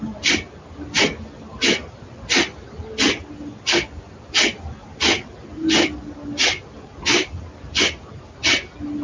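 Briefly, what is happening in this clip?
Kapalabhati breathing.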